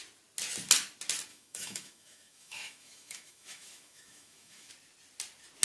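Knitted fabric and a metal circular knitting needle being handled: a scattering of soft rustles and light clicks, with a longer rustle near the end.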